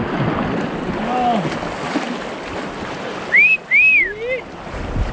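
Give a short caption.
Fast river water rushing and splashing around an inflatable paddleboard running a rapid, with wind buffeting the camera microphone.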